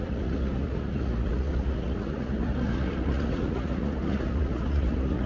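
Steady low rumble of railway noise, with faint higher tones now and then.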